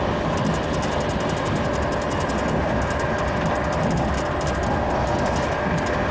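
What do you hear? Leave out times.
Passenger train running at speed, heard from inside the carriage: a steady rumble of wheels on the rails with a constant tone over it and light, rapid clicking.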